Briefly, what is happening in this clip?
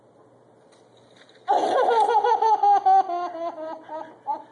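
Toddler laughing.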